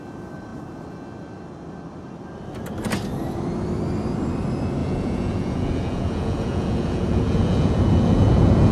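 Aircraft jet engines spooling up with a rising whine, growing steadily louder over several seconds, after a soft click about two and a half seconds in; a sudden loud rush breaks in just before the end.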